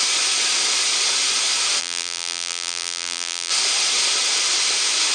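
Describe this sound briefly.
LNER A4 steam locomotive 4464 Bittern blowing off steam at rest, a loud steady hiss.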